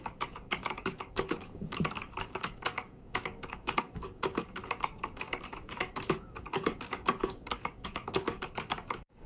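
Fast typing on a Quantum Rapid Strike RGB mechanical keyboard: a quick, irregular run of sharp key clicks that stops abruptly about half a second before the end.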